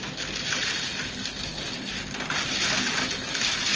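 Heavy rain falling, faint and steady, swelling a little in the second half.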